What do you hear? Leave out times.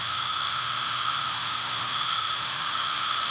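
High-speed dental drill (air-turbine handpiece) running continuously as a tooth is shaped for a crown: a steady high whine that wavers slightly in pitch, with the hiss of the suction.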